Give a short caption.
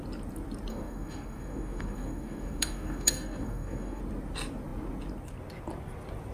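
Close-up chewing and crunching of yogurt with granola, with a few sharp clicks.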